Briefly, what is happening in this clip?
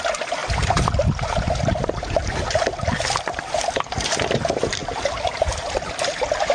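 Shallow stream water trickling among stones, with knocks and scrapes as rocks are lifted and moved by hand.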